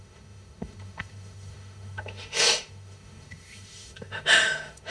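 A woman crying quietly, sniffing and drawing breath through her nose: one sharp sniff about two and a half seconds in, then two shaky breaths near the end.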